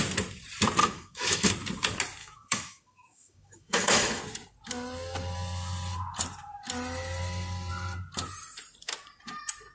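Epson WorkForce Pro WF-C5210 inkjet printer: plastic clicks and rattles as an ink cartridge is pushed into its bay, ending in a loud snap about 4 s in. The printer's internal motor then runs with a steady hum in two stretches of about a second and a half each while the printer takes in the cartridge.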